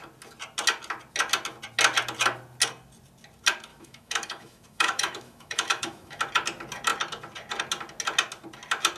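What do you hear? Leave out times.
Hand ratchet wrench clicking in rapid runs of strokes as a nut is run onto a footboard mounting bolt.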